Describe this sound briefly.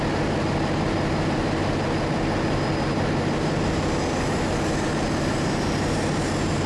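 Steady, loud machinery noise of a ship's engine room: a constant roar with several steady humming tones and no let-up.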